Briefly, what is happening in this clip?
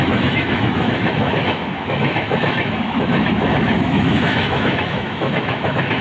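Express train, hauled by an electric locomotive, passing a platform at speed without stopping.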